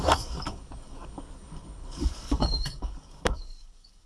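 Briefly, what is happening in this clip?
Creaking, scraping and knocking from a Perkins M20 marine diesel engine being hoisted out in lifting straps.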